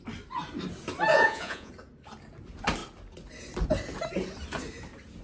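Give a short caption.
A few sharp smacks of a flour tortilla slapped across a face, with people laughing and shrieking around them.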